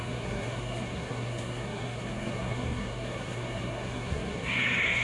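Steady mechanical hum and hiss of room machinery, with a low electrical buzz. A louder, hissing noise joins for about a second and a half, some four and a half seconds in.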